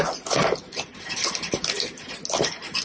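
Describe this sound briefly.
A key scratching and tearing through packing tape on a cardboard shipping box, in irregular sharp scrapes and rips, as the cardboard flaps are worked open.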